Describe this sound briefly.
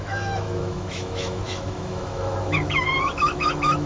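Chickens clucking and calling.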